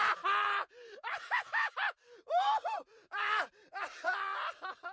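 A man's wordless sobbing and groaning, in short broken cries whose pitch rises and falls in arcs, cutting off abruptly near the end.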